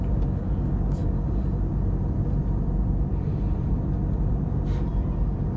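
Steady jet engine and airflow noise inside an airliner cabin in cruise, heard from a window seat by the wing-mounted engine, with a couple of faint ticks.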